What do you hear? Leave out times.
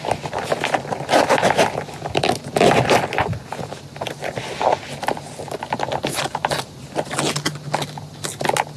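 Close handling of a leather handbag: a string of soft rustles, crinkles and scrapes from the bag, its zipper and the paper inside.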